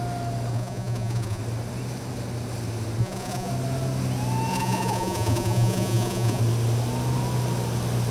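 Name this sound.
motorboat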